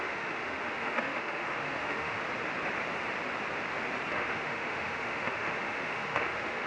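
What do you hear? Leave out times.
Shortwave receiver on a 40-meter single-sideband frequency giving steady band noise and static with no station heard: the other station's signal has faded out, which the operator puts down to band conditions.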